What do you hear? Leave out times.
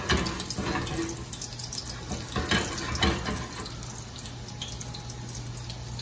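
Breaded chicken cutlets sizzling and crackling as they shallow-fry in hot oil in a stainless steel skillet.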